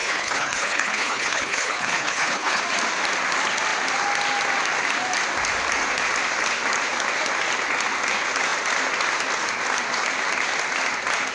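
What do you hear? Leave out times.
An audience applauding, steady dense clapping.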